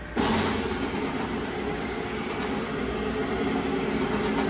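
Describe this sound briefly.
A 3 cu ft stainless V blender starting up.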